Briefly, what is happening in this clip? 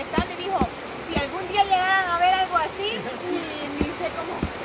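Steady rush of a swollen river flowing past.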